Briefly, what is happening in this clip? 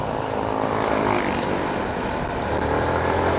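Yamaha Sniper 150's single-cylinder four-stroke engine running under way.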